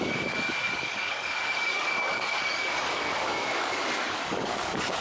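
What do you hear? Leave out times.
Boeing 737-400F's twin CFM56-3C1 turbofan engines on landing approach: a steady high whine over a rushing roar.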